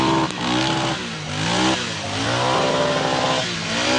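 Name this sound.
ATV engine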